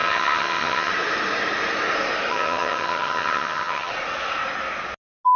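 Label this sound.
hair dryer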